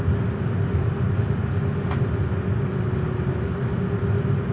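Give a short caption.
Airliner cabin noise while taxiing after landing: the jet engines and rolling gear make a steady rumble with a faint steady hum running through it.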